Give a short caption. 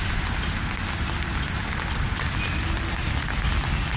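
Light rain falling on a puddle: an irregular patter of many small drop ticks over a soft steady hiss, with a low steady rumble underneath.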